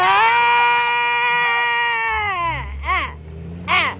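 A long, high celebratory shout held at one pitch for about two and a half seconds, then two short whoops. From a little past halfway, the low steady rumble of the school bus's engine comes in underneath as the bus pulls away.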